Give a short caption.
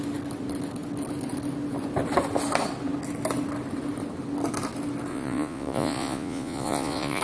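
Scissors cutting around a circle in a sheet of paper: faint, irregular snips with the rasp of the blades through the paper.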